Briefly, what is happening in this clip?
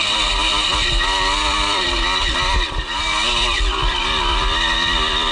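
Dirt bike engine revving up and down continually as the throttle is worked along a rough trail. A low, buffeting rumble of wind and bumps sits under it on the bike-mounted camera.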